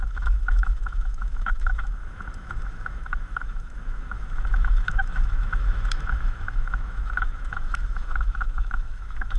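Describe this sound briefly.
Mountain bike descending a rocky dirt trail: wind rushing over a helmet-mounted camera's microphone and the tyres rolling over dirt and loose stones, swelling and easing with speed. A steady high buzz from the bike runs underneath, with occasional sharp knocks as it hits rocks.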